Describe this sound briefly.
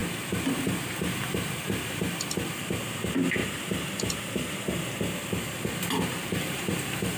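Onion pakodi deep-frying in hot oil in a kadai: a steady sizzle with dense crackling.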